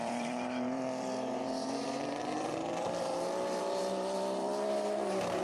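Drag-racing car engines held at high revs on the start line, the pitch creeping slowly upward. About five seconds in they grow louder and launch, the engine note bending as a car pulls away down the strip.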